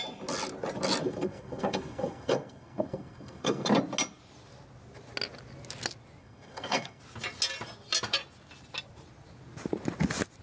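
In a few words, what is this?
ratchet wrench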